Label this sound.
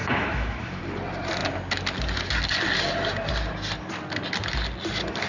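paper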